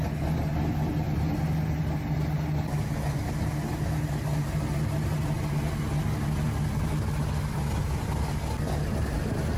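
Dodge Challenger R/T's V8 engine idling with a steady, even low rumble. The sound cuts off just before the end.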